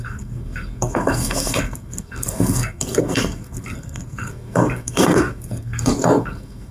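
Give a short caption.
Hard plastic pieces of a magnetic ball-and-stick building set clattering and clicking as they are handled, in several short bursts.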